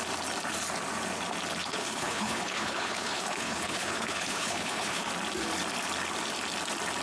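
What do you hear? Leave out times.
Beef stew broth simmering in a wok-style pan with a steady hiss, and a few sharp clacks of a wooden spatula and spoon against the pan as it is stirred.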